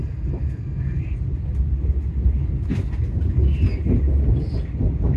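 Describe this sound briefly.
Passenger train running, heard from inside the carriage: a steady low rumble of the wheels on the track, with short high squeaks scattered through.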